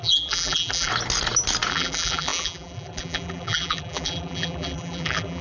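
A ratchet and spark plug socket clicking and clinking against metal as the spark plug is unscrewed from a Vittorazi Moster 185 paramotor's cylinder head. The clicks come thick and fast for the first two or three seconds, then turn sparse.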